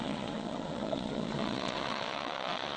Kefalos, Greece, seachore hydrophones
hydrophones placed in the sand of seachore
12 April 2016, 14:00